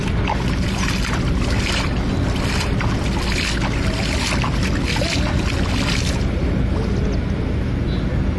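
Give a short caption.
Water splashing and sloshing in quick, irregular bursts as a hand fishing net is worked through shallow, weedy water, over a steady low rumble.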